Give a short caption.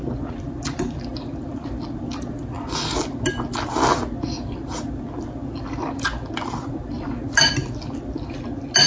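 A metal fork clinking against a glass bowl while someone eats ramen noodles, with quiet chewing between the sharp, scattered clinks.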